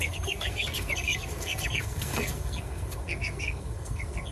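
Young chickens cheeping: a steady flurry of short, high peeps, many birds overlapping.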